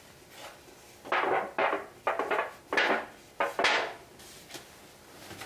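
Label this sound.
foil pan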